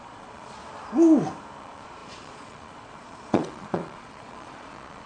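A short hummed voice sound about a second in, then two sharp knocks less than half a second apart past the middle, as a heavy glass beer stein is set down on a stone worktop.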